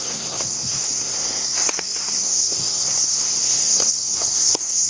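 A loud, steady, high-pitched insect chorus filling the forest, with a few sharp crackles and snaps from footsteps in the undergrowth.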